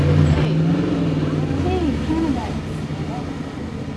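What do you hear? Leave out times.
A mud truck's engine revving hard at full throttle as it drives through a mud bog pit.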